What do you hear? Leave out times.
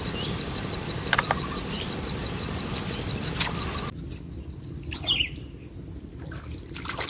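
Outdoor marsh ambience: wind rumbling on the microphone, with a few short bird chirps.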